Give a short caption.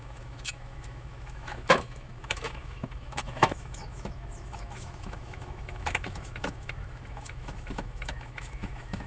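Scattered sharp clicks and taps of lineman's pliers and hands working copper wire splices in a plastic junction box, with a roll of electrical tape being handled.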